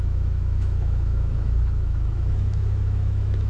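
Jeep Wrangler TJ engine idling steadily, a continuous low drone heard from inside the cabin.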